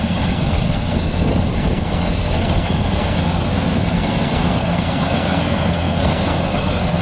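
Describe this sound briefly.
Kubota DC-93G crawler combine harvester running steadily while it cuts and threshes rice: a loud, even drone with a deep hum underneath.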